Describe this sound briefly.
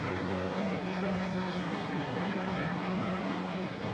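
Helicopter flying a short-haul rescue with a person hanging below it on a line.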